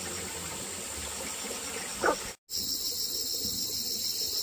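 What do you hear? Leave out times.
Steady high-pitched chorus of insects.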